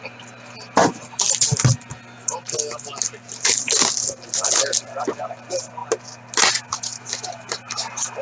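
Foil wrappers of hockey card packs crinkling and tearing as they are opened by hand: irregular sharp cracks and short rustles. The loudest snaps come about a second in, just before two seconds and about two-thirds of the way through, over a faint steady electrical hum.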